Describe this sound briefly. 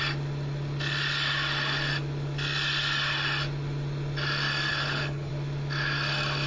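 Wood lathe motor humming steadily while a turning tool cuts the spinning ash blank in repeated passes.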